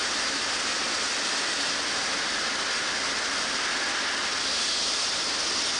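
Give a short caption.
Eurocopter EC135 rescue helicopter running on the ground during start-up, its twin turbines and spinning main rotor making a steady rushing whine.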